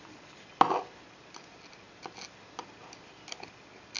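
Small metal lock pins clicking as they are nudged and turned over on a work surface: one sharper click about half a second in, then scattered faint ticks.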